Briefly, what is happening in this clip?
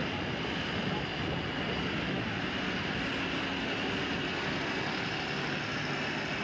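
Heavy flatbed lorry's diesel engine running steadily as the truck drives off under load.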